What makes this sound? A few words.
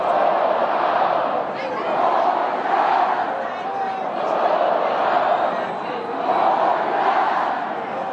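crowd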